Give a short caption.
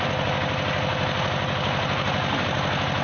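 Bench circular saw ripping a teak log.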